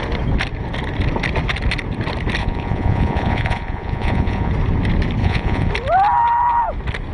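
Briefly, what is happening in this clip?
Alpine coaster sled running fast down its steel tube track: a loud, steady rumble and rattle of the wheels on the rails, mixed with wind on the microphone.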